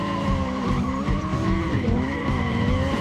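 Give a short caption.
Sport motorcycle held at high revs while its rear tyre spins and squeals against the pavement in a smoky stunt drift. The engine pitch wavers up and down under a steady high screech.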